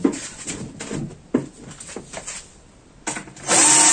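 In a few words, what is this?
power drill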